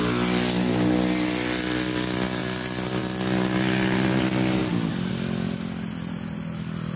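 A motor vehicle's engine running steadily and loud, its pitch dropping and its sound easing off about four and a half seconds in.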